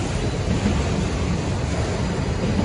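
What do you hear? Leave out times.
Freight train of autorack cars rolling past: a steady low rumble of steel wheels on the rails, with thin, high wheel squeals now and then.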